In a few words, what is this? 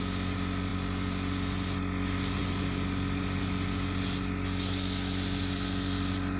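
spray gun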